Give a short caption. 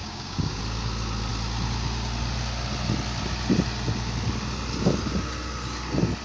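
Hino FL truck's diesel engine running steadily as the laden truck drives over rough dirt ground.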